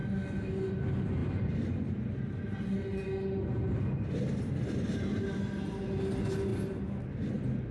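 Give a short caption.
Freight train rolling by: a steady rumble of wheels and cars.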